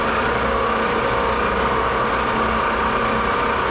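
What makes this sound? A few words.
lathe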